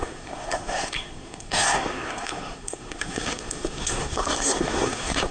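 Close-miked chewing and biting as a spoonful of chotpoti is eaten, with irregular small crunches and clicks and a louder crunch about one and a half seconds in. The chickpeas and peas in it are undercooked and hard.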